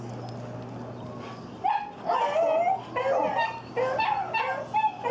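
Dogs barking and yipping in a quick run of short calls starting about two seconds in, over a steady low hum.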